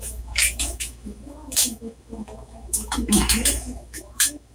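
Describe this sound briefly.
Scattered light clicks and taps from hands handling things on a table.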